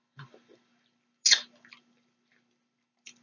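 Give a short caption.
Close-miked chewing of a mouthful of bacon covered in grits, heard as a few separate wet chews and smacks.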